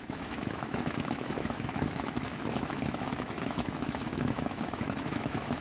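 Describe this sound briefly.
Heavy rain drumming on a tent's fabric, a dense, irregular patter.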